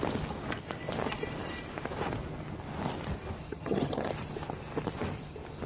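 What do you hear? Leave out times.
Footsteps in dry leaf litter, irregular rustling crunches, a few louder than the rest, over a steady high-pitched drone of insects.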